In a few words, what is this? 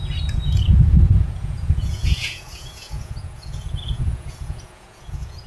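wind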